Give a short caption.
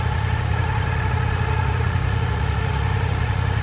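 Fendt Farmer 2 tractor engine running steadily, driving the hydraulic log splitter.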